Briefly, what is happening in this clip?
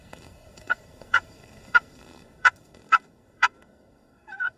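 Wild turkeys calling.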